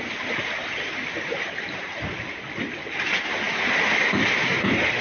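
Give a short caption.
Sea water lapping and sloshing against the rocks at the foot of the jetty, a steady wash.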